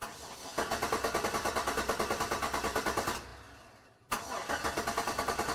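A car engine being cranked by its starter without catching. A click, then a rapid even chugging of about seven beats a second for roughly three seconds, which winds down and fades. About four seconds in a second attempt starts the same way, with a click and the same chugging.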